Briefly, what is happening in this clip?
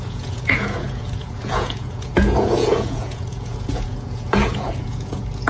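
Wooden spatula stirring and scraping a thick tomato and chilli paste frying in oil in a nonstick pan, with soft squelching.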